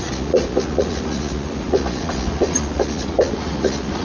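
Marker writing on a whiteboard: a scattering of short, faint strokes as the letters are drawn.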